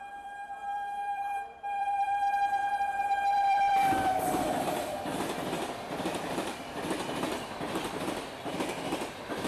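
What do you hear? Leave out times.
An express train hauled by an electric locomotive runs through the station.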